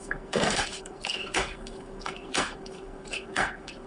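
Glossy Panini Prizm trading cards being flicked off a hand-held stack one at a time. Sharp card snaps come about once a second, with a short rustle of card stock about half a second in.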